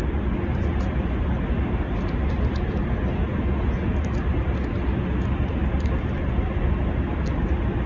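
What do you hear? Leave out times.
Steady low rumble of background noise with a few faint, scattered ticks.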